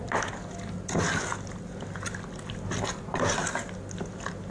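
A spoon stirring chicken pieces through a wet marinade in a stainless steel bowl, with three sharp clinks of the spoon against the bowl: about a third of a second in, about a second in, and a little past three seconds.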